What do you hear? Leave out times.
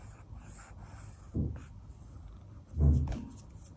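Stylus tip tapping and sliding on an iPad's glass screen as lines are drawn.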